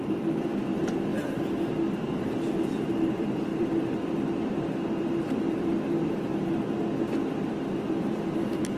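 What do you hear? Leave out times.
Cabin noise inside a Boeing 747-8i taxiing: its GEnx engines at low taxi power and the cabin air system making a steady, even hum with a few steady tones, no surge or change.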